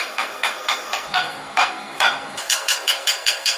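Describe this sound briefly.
A hammer forging a red-hot steel bar end on an anvil.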